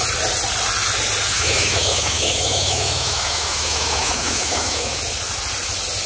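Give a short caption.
A jet of water from a spray nozzle hissing steadily as it washes mud off plastic toy figures on artificial turf.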